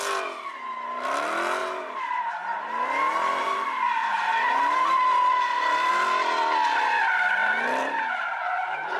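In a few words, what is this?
car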